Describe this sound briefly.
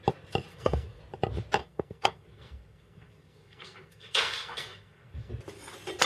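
Irregular knocks, scrapes and clicks of hands and a small tool working on a wooden table saw stand and the metal base of the saw sitting on it, as the saw is fitted and fastened in place.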